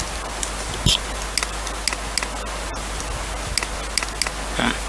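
Stylus tip tapping and clicking on a tablet screen while handwriting: about seven short sharp clicks at uneven spacing, the one about a second in with a duller thump, over a steady low hum.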